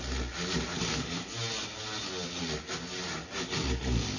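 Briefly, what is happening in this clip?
Dremel flex-shaft rotary tool running a 180-grit emery cloth sanding disc, lightly sanding carved, stained wood to raise highlights. The motor's pitch wavers up and down as the disc touches the wood and eases off, over a steady hiss.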